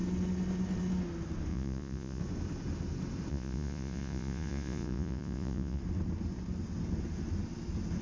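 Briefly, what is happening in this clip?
Racing kart engine heard on board at race pace, its pitch climbing on the straights and dropping sharply several times as the driver lifts for corners.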